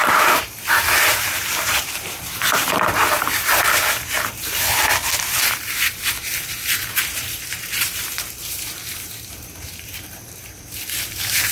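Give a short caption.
Heart-shaped naphthalene mothballs being crushed and crumbled into powder between gloved hands: gritty crunching and crackling in bursts.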